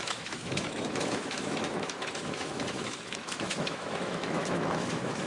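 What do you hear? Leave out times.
Strong wind (about 27–35 knots) buffeting the microphone in gusts, over a patter of quick light clicks from the sailboat's deck winch as a mooring line is hauled in.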